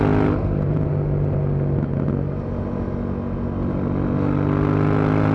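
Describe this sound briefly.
KTM 790 Duke's parallel-twin engine under way, its pitch climbing and dropping repeatedly as it accelerates, shifts and rolls off.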